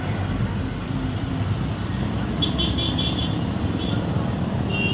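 Steady street traffic noise from passing motor vehicles, with a quick run of about five short high beeps about halfway through and another high beep near the end.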